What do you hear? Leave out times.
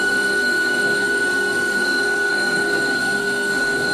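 CNC lathe cutting solid brass stock, the tool working in the front of a spinning brass fountain jet: a steady machine whine with several constant pitches over the grinding noise of the cut.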